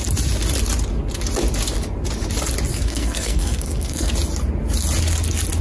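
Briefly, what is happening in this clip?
Bubble wrap and plastic packaging crinkling and tearing as manga volumes are unwrapped and handled.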